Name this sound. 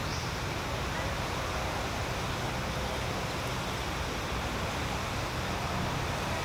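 ambient noise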